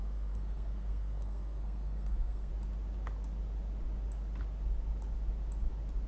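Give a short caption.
Scattered light clicks of a computer mouse, about a dozen at irregular intervals, over a steady low hum.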